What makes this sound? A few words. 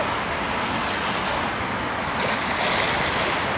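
waves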